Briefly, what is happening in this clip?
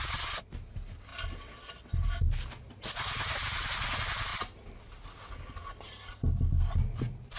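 Sandpaper on a wooden block being rubbed by hand along the grain of a wooden cutting board: long, even scratchy strokes in several stretches, broken by short pauses with a couple of soft knocks as the block is set down or shifted.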